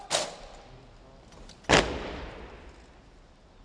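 Ceremonial artillery salute: two cannon shots about a second and a half apart, the second louder, each followed by a long rolling echo that dies away.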